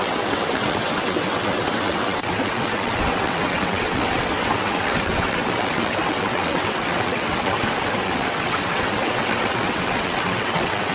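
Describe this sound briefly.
Steady rushing noise like running water, even and unbroken throughout.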